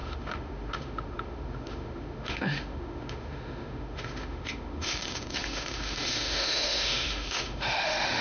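Packaging handled over a yogurt cup: light clicks and taps of the plastic cup and foil lid, then a long crinkling, tearing rustle about five seconds in as a plastic spoon wrapper is torn open. A short vocal sound from the man about two and a half seconds in.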